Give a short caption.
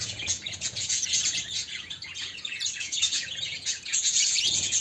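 Budgerigars chirping and chattering.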